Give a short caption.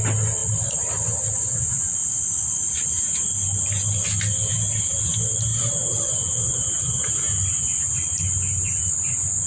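Steady, high-pitched drone of insects calling without a break.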